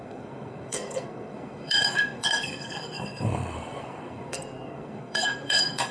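Metal spoon scraping and clinking against a stainless-steel saucepan and the rim of a large wine glass as sautéed mushrooms are spooned into the glass. The clinks are sharp and ringing and come in two clusters, with a soft low thump near the middle.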